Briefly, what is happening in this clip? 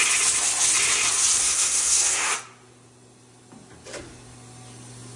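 Haas CNC milling machine: the sliding enclosure door is pulled open with a few knocks.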